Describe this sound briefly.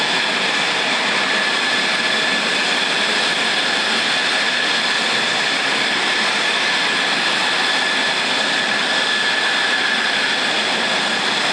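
F-16 jet engine whining, first at a lower level.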